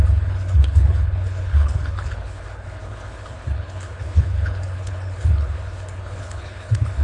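Computer keyboard keystrokes and mouse clicks, each heard as a short dull thump with a faint click, coming at irregular intervals about once a second.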